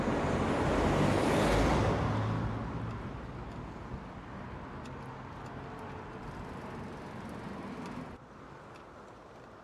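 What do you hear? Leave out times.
A motor vehicle passes close by.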